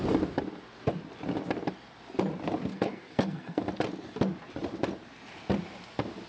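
Irregular metal clicks and knocks of hand tools working on the bearing caps of an engine's exposed crankshaft, about one every half second to a second.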